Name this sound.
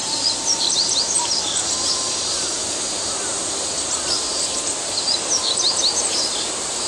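insects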